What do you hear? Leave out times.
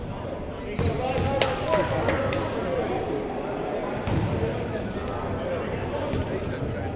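Basketball game sounds on a hardwood court in a large gym: a ball bouncing.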